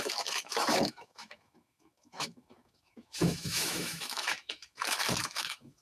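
Foil-wrapped trading-card packs crinkling and a cardboard box rustling as the packs are slid out of the box and stacked, in three short bursts of handling.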